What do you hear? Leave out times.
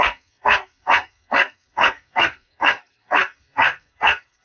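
Meerkat calling.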